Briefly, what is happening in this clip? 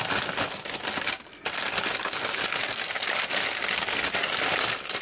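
Clear plastic packaging crinkling and rustling as hands handle and pack products into a mailer, nearly continuous.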